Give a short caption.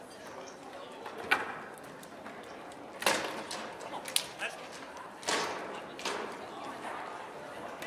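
Sharp knocks from a foosball table in play.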